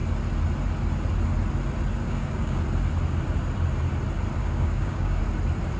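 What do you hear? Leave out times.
Steady road noise inside a moving car: engine hum and tyres running on wet pavement.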